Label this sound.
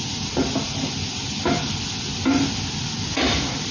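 frying onions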